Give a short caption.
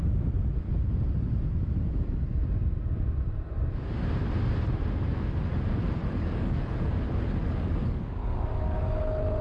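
Heavy wind rush on the microphone of a motorcycle at road speed, with the bike's engine running underneath. The sound changes abruptly a few times where the footage is cut.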